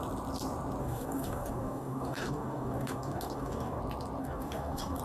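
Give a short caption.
Scattered small clicks and taps over a steady low hiss.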